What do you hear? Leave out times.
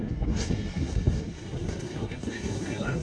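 Wind rumble and handling noise on a helmet-mounted camera microphone.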